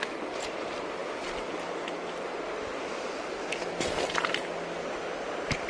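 Steady rushing of river current along a rocky bank, with scattered light clicks and knocks close to the microphone.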